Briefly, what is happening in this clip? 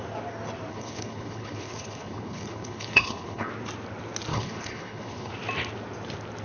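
Fingers mixing rice and curry on a steel plate: soft squishing, with a few sharp metallic clinks from the plate.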